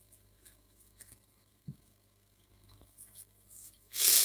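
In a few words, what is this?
breathing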